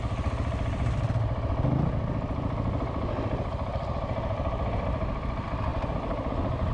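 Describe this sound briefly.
KTM 690 Enduro's single-cylinder engine running while the bike is ridden, its revs rising and falling with the throttle.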